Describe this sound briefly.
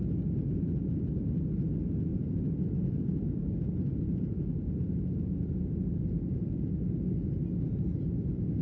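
Boeing 737-800's CFM56-7B turbofan engines at takeoff thrust, heard inside the cabin during the takeoff roll and climb-out: a steady, loud, low-pitched engine noise with no breaks.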